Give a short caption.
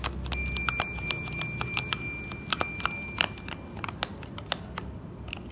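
Plastic clicks of air-conditioner remote-control buttons being pressed and the remote handled, over a faint low hum.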